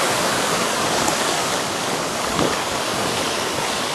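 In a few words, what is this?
surf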